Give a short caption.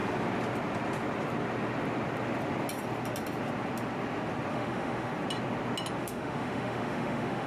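Metal kitchen utensils and tongs clinking now and then against steel trays and a stainless counter, a dozen or so short sharp knocks spread out, over a steady background hum.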